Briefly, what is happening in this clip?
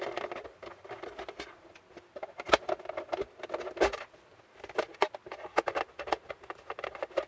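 Plastic clicks, taps and scraping as a Bluetooth speaker's plastic side pieces are pulled off and its back shell is pried open.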